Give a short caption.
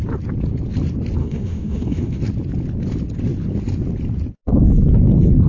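Wind rumbling steadily on the microphone outdoors.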